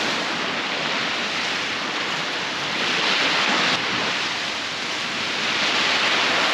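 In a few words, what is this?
ocean surf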